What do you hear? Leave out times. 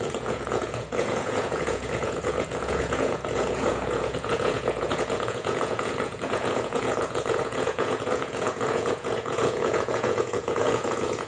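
Gas-fired popcorn machine with a 12-volt stirring motor running: a steady hum with dense crackling throughout. Plastic popcorn packaging is rustled and handled close by.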